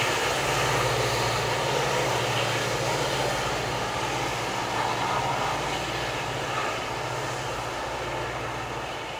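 Departing freight train's diesel locomotives heard receding: a steady low engine drone over a broad rumble of rolling train noise, slowly fading away.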